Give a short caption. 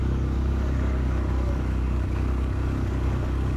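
ATV engine running steadily as the quad rides slowly over a rough, rocky dirt track, a loud, even low drone.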